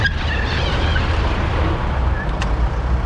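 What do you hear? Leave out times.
Street sound while riding a bicycle through city traffic: steady wind rumble on a microphone mounted low at the front fork, with tyre and road noise and passing motor traffic.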